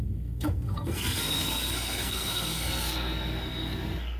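Automatic sensor-operated wash-basin unit in an M7 railcar lavatory: a click, then a loud rushing hiss with a steady high motor whine that winds down near the end, over the low rumble of the train.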